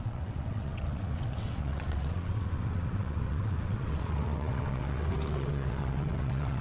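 Steady low vehicle rumble, with a faint hum that rises slightly in pitch over the last few seconds and a couple of faint clicks.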